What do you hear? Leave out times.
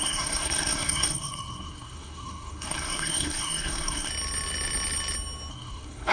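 Electric doorbell ringing.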